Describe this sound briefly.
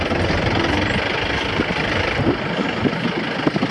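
Engine and road noise heard from inside a jeep taxi driving on a bumpy dirt forest track, with scattered knocks and rattles as it jolts.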